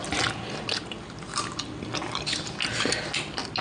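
Close-up eating sounds: people biting and chewing food, with irregular wet mouth clicks and small crunches.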